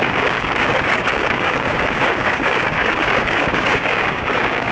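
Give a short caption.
Wind rushing and buffeting over the microphone of a vehicle moving at road speed, with a steady low engine hum underneath.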